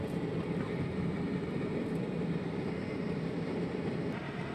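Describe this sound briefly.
Steady noise of a car on the move, heard from inside the cabin: engine and tyre noise on the road.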